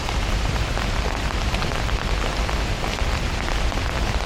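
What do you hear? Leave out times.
Steady light rain falling, with many small ticks of individual drops hitting surfaces.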